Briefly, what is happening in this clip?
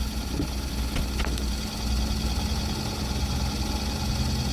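Eberspacher D2 diesel heater running just after it has fired up, following a workaround for its no-start fault.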